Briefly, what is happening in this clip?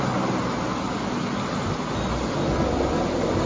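Coach buses driving past on the road, engine and tyre noise.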